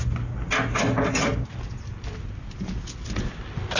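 A series of knocks and clatters from loading work on a truck's flatbed, the loudest near the end, over a low engine hum that fades about halfway through.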